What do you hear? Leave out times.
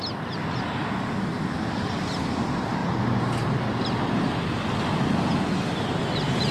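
Steady distant rumble of a British Airways Boeing 787-9's Rolls-Royce Trent 1000 jet engines as the airliner climbs overhead, blended with road-traffic hum. Small birds chirp in short runs several times.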